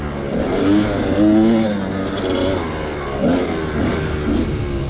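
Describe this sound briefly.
Kawasaki dirt bike engine under way, heard from the rider's seat, revving up and dropping back again and again as the throttle is opened and closed along the trail.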